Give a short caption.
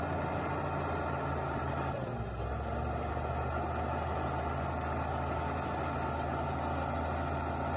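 Heavy diesel engine of earthmoving machinery running steadily under work.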